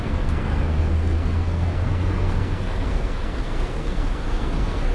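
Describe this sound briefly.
Road traffic.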